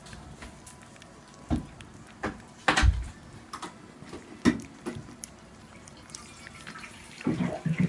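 Cat licking paste from a squeeze-tube treat: irregular wet licking and smacking clicks. The strongest is a little after two and a half seconds in, with a quick cluster near the end.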